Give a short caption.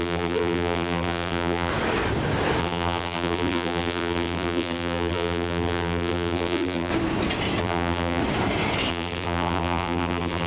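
Freight train cars rolling past close by: a steady heavy rumble with wheels clacking over the rails. Short high wheel screeches come now and then.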